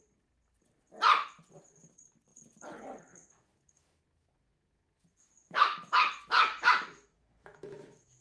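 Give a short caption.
Three-month-old cairn terrier puppy barking in play at an empty plastic bottle: about two dozen short barks in bursts of one to four, with pauses between.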